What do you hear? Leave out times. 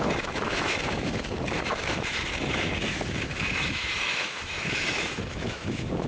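Skis scraping and carving over firm snow through mogul turns, with wind buffeting the microphone.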